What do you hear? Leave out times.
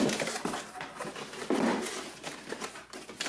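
A cardboard box and its foam packing insert being handled and shifted on a stone countertop. There is irregular scraping and rustling with several knocks.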